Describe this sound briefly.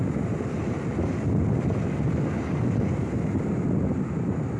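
Steady driving noise of vehicles on the road, a dense low rumble with wind buffeting the microphone.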